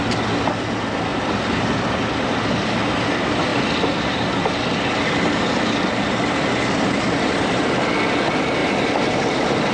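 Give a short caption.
Preserved Class 50 No. 50015 and Western D1041 diesel locomotives pulling the train away under power, heard from an open carriage window together with the running noise of the coaches.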